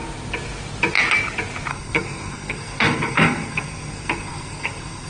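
A clock ticking faintly and steadily in a quiet room, with a few louder clicks about a second and a half and three seconds in.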